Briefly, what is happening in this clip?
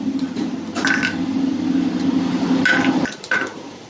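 A knife cutting green beans into a stainless steel bowl: about five sharp clicks, each with a short metallic ring, as the blade and the cut pieces strike the bowl.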